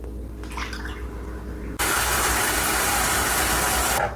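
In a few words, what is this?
water tap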